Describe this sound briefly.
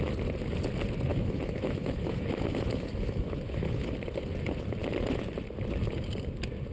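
Wind rushing over the microphone of a moving bicycle, with a steady low rumble of the tyres rolling on asphalt. A few short knocks from the bike break through.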